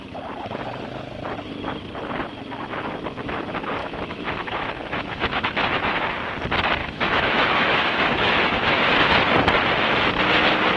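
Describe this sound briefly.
Dirt bike engine running at low speed on a rough trail, picked up by a helmet-mounted camera.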